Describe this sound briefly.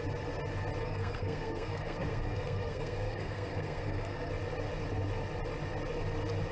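Small electric scooter's drive motor and gears whining steadily as it rolls along pavement.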